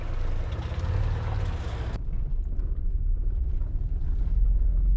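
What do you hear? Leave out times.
Mitsubishi Pajero 4x4 rumbling low as it crawls over a rough, overgrown bush track, heard from inside the cabin, with light knocks and rattles.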